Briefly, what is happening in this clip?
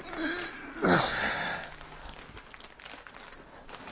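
A plastic bag of raised bed soil being handled and tipped into a plastic tub: crinkling and rustling of the bag, soil sliding out, and knocks against the tub.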